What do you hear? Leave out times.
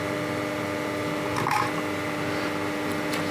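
Steady electrical mains hum.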